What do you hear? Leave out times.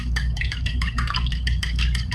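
Chopsticks beating raw eggs in a ceramic bowl: rapid, irregular clicking of the sticks against the bowl, over a low steady hum.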